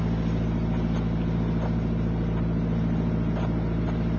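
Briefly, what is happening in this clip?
A boat's engine running steadily, heard from on board while the boat is under way: an even low hum under a broad hiss, with no change in pace.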